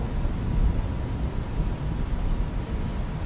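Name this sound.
thunderstorm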